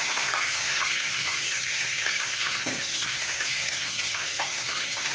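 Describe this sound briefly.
Green chillies and curry leaves frying in hot coconut oil in a kadai: a steady sizzle with scattered crackles and pops.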